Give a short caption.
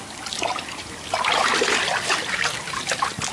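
Two dogs splashing and sloshing the water of a paddling pool as they fish for stones, with trickling and dripping throughout.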